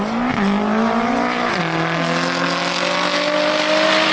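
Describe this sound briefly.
A straight-piped, twin-turbo V8 BMW M5 F10 and a Nissan GT-R launching side by side from a standing start. The engines hold steady on the line.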